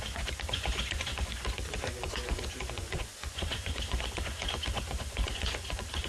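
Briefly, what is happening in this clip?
Fast, continuous typing on a computer keyboard: a dense patter of key clicks.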